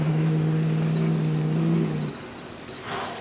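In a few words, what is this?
cat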